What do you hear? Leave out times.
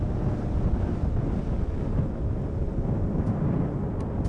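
Wind rumbling on a helmet-mounted microphone over the running engines of a group of sport motorcycles riding together at speed.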